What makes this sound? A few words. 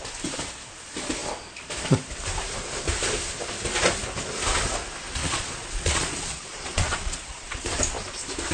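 footsteps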